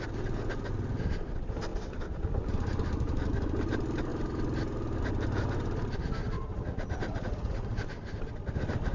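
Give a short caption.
Royal Enfield Classic 350's single-cylinder engine running steadily as the bike rides over a rocky dirt track.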